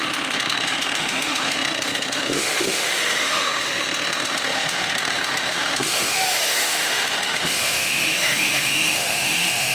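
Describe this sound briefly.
Stihl 088 Magnum 120cc chainsaw at full throttle, cutting through wood.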